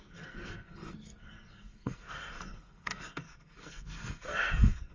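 Hand work with a screwdriver on stiff, rusted screws in a mower's cover: scraping and rubbing with a few sharp clicks, over heavy breathing from the effort. A low thump near the end is the loudest sound.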